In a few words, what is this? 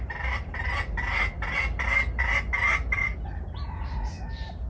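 chicken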